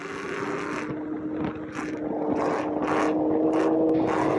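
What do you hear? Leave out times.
Heavy wind buffeting on the microphone of a moving vehicle.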